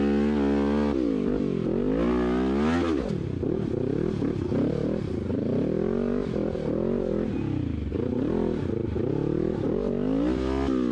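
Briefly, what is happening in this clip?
Sport quad engine revving hard in repeated surges, its pitch climbing and falling as the rider powers up steep sand slopes.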